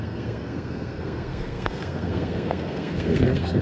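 Steady low rumble of wind buffeting the microphone, with a light click about two seconds in and a voice speaking briefly about three seconds in.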